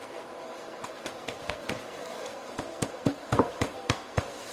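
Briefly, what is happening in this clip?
Wooden breadboard end being pushed and worked onto the tenon of a solid-wood tabletop for a test fit.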